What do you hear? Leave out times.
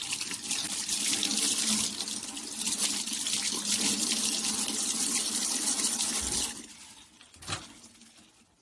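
Kitchen faucet running into a stainless steel sink.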